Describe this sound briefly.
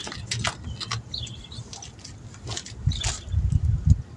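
Knocks and rustling as a tire and wheel is lifted and set down onto a bubble wheel balancer.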